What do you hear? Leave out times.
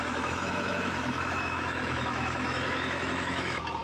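Diesel engines of a JCB backhoe loader and a tractor running steadily, with a low engine hum under dense noise.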